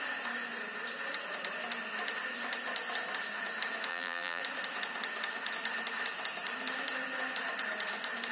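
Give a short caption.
Rack-mount power supply running, with a steady fan-like hiss and a constant high-pitched whine.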